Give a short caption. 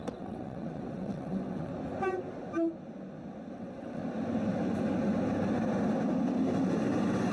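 Model railway diesel unit running along the layout, its running noise slowly growing.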